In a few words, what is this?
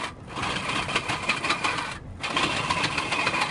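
woodworking machine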